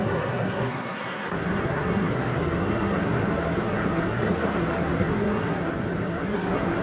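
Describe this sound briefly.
Irish Rail 071 class diesel locomotive's EMD two-stroke V12 engine idling with a steady low hum.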